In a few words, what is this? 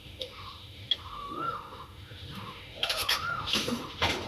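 sizzling pan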